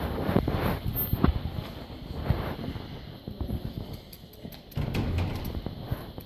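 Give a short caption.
Indistinct, muffled voices and low handling noises in a small room.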